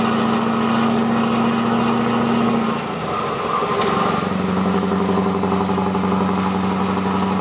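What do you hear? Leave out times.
Scania 164 580's V8 diesel engine pulling the truck at road speed with a steady drone.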